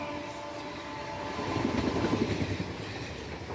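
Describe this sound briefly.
An Indian Railways WAP5 electric locomotive sounds one long horn note as it runs through the station at speed.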